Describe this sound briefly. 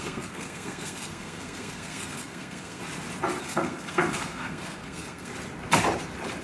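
Sharp metallic clanks over a steady hum.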